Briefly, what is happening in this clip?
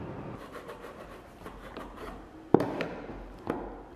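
Thin wooden stick stirring thick sourdough starter in a glass jar: scraping with irregular knocks and clinks of wood on glass.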